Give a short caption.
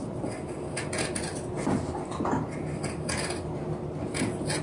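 Fabric scissors cutting through heavy doubled denim in short, irregular snips, the blades clicking softly as they close.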